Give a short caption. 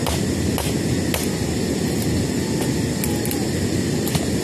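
Steady low rushing of a river.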